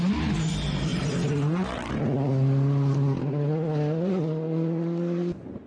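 Rally car engine running at high revs, mostly steady with a few quick rises and dips in pitch, then cutting off suddenly about five seconds in.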